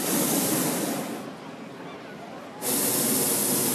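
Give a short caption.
Propane burner of a hot air balloon overhead firing in two long blasts.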